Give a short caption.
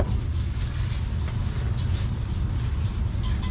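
Heavy meat cleaver chopping roast pork belly and braised offal on a round wooden chopping block.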